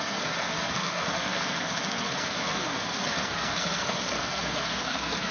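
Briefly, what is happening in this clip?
Small woodland stream trickling and splashing in little cascades over stones and fallen branches, a steady even rush of running water.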